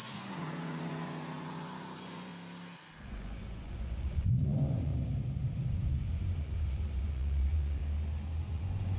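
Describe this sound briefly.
Three Audi S6 exhausts in turn.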